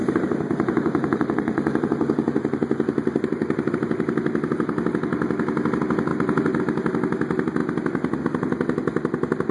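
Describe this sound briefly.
Honda CBR250R single-cylinder engine breathing through a Leo Vince GP Corsa slip-on exhaust: it fires up, settles into a steady idle.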